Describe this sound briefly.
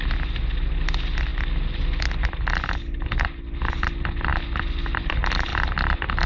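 Small motorboat under way: the engine drones steadily while the hull slaps and crackles through choppy water, with many irregular sharp hits of spray and chop.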